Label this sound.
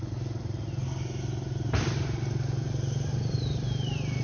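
engine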